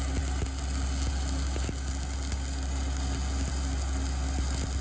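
Stick-welding arc from a 7018 electrode burning steadily, a continuous crackle with a few sharp spatter pops in the first two seconds, over a steady low hum.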